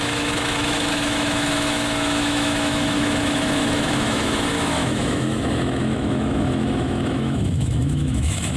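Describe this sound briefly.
Black compact pickup truck doing a burnout.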